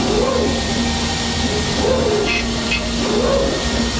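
CNC milling machine cutting a metal cylinder head under coolant spray: a steady hiss of spray and cutting over a steady hum, with a soft pattern that repeats every second or two.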